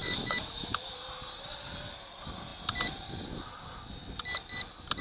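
Short high-pitched beeps from the ZC Toys Z1 quadcopter's remote controller, a quick run of three, a single beep about three seconds in, then more quick pairs near the end. This is the repeating beep that signals headless mode is switched on.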